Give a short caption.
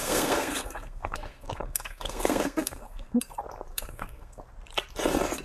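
Close-miked eating: wet chewing, biting and mouth sounds as spicy noodles and sauce-glazed braised meat are eaten.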